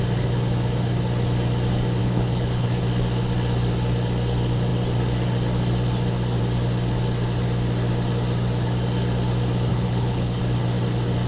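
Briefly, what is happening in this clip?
Steady low engine hum with road traffic, trucks and cars driving past, under an even hiss.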